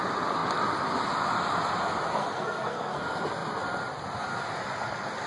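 Steady rushing roar of a large building fire, with a tower and buildings fully ablaze.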